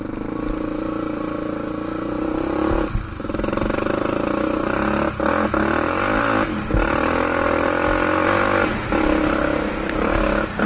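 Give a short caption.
A 2005 Honda 400EX ATV's single-cylinder four-stroke engine.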